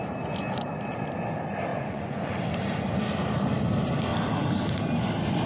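A steady low rumble that slowly grows louder, with a few light clicks as snail shells are set down on a wire grill.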